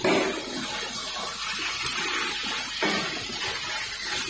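Wooden spatula stirring saucy chilli paneer in a pan, a wet, faint stirring over a steady hiss, with a couple of soft knocks of the spatula.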